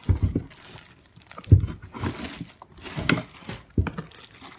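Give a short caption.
Packaging rustling and crinkling as a boot is slid out of a cloth boot bag in its plastic wrapping, among tissue paper in the box, with several dull handling bumps.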